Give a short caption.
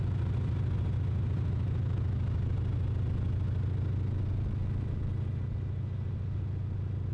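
Float plane engine drone heard from inside the cabin.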